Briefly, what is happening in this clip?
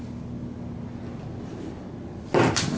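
Sharp knocks or clacks over a low steady hum.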